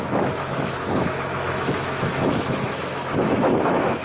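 Engine of a wooden river boat running steadily under way, with wind gusting on the microphone.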